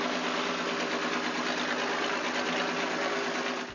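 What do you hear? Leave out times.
1966 Versatile D100's Ford six-cylinder industrial diesel engine being started.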